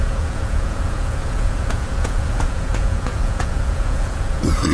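Swallowing malt liquor from a 40-ounce bottle, a run of soft gulps about three a second, then a loud burp near the end.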